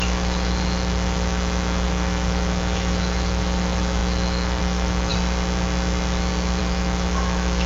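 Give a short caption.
Steady electrical mains hum from the nest camera's audio, unchanging throughout, with a few faint, short high chirps now and then.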